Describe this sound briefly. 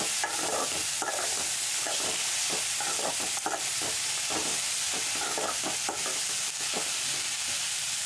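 Chopped green beans frying with a steady sizzle in a metal pan while a spoon stirs them, scraping against the pan again and again.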